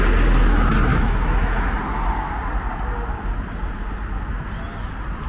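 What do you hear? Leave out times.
Street traffic on a city boulevard: vehicles pass one after another over a steady low rumble, each swelling and fading.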